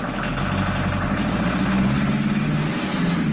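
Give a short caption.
Beta Marine 43 four-cylinder diesel engine on a new narrowboat starting for the very first time after fuel priming.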